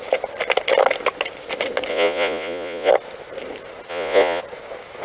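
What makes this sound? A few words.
footsteps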